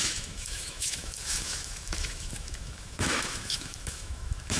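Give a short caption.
Hatchet chopping small pieces of wood on a log.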